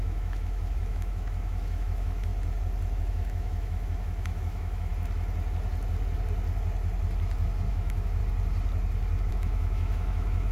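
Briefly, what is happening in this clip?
EMD GL18B diesel locomotive's V8 645 engine running with a low, rapid throb in heavy rain.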